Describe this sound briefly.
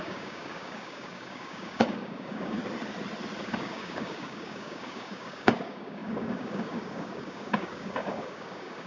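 Aerial fireworks going off.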